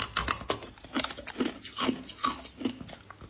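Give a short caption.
A person biting and chewing hard ice.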